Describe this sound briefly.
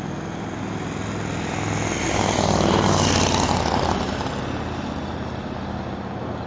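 A motor vehicle passing.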